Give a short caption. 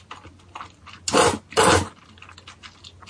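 Jjajangmyeon noodles in black bean sauce slurped up with chopsticks.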